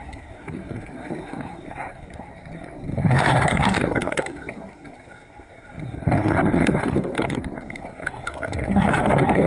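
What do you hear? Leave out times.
Scuba regulator underwater.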